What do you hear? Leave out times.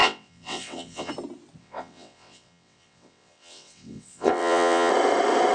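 Old power hacksaw being started on a steel tube.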